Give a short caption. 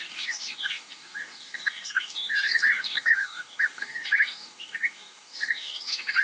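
A colony of European bee-eaters calling together: a dense run of short, overlapping chirps.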